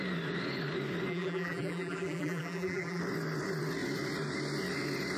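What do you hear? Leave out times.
Stihl FS90R 4-MIX string trimmer engine running under load as the line head cuts grass.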